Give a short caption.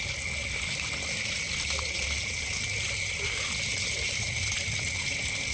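Tap water pouring steadily from a pipe onto a plastic basket of small fish, splashing and trickling through the basket as a hand stirs the fish to rinse them. A steady high insect trill runs underneath.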